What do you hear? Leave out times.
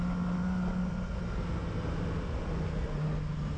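Motor vehicle engine running at a steady pitch over constant low road and wind rumble.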